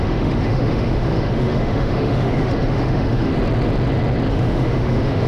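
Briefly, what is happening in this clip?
New Holland TR70 combine running under load at harvest: a steady engine and threshing drone with a thin high whine.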